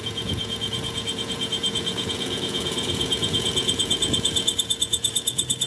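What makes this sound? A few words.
lathe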